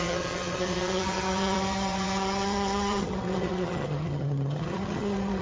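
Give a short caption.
Supercharged Honda K24 four-cylinder engine of a Civic race car, heard from inside the cabin, running hard at high revs.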